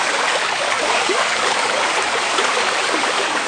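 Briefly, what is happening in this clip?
Steady sound of running water, like a small stream.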